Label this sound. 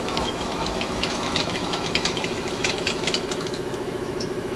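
milling machine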